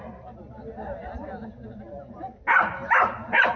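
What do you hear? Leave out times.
A dog barking.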